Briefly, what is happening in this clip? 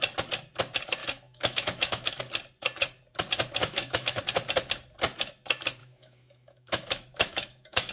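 1925 AEG Mignon 4 index typewriter being typed fast: a rapid stream of mechanical clacks as the impression key is pulled and released for each character and the type cylinder strikes.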